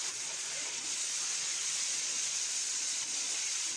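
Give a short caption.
Steam locomotive letting off steam: a loud, steady hiss, played from an old vinyl record with faint clicks.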